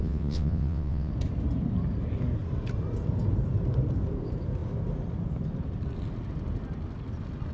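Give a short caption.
Steady low outdoor rumble on an open pier.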